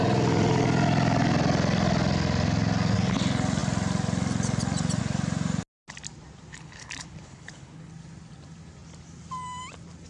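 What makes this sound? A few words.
vehicle engine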